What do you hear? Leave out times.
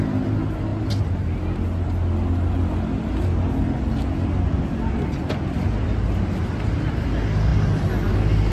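Road traffic, with a heavy vehicle's engine such as a bus running steadily under the scattered voices of a crowd on the pavement.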